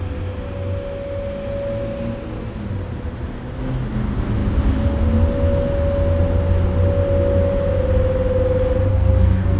erkrath, kreuzstrasse, st. johannes, mittagsglocken - erkrath, st. johannes kirche, turmheulen
windspiel und verkehrsdröhnen im glockenturm, mittags
soundmap nrw: social ambiences/ listen to the people - in & outdoor nearfield recording